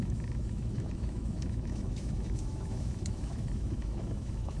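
Car tyres rolling on a steep gravel road, heard from inside the cabin: a steady low rumble with a few sharp ticks.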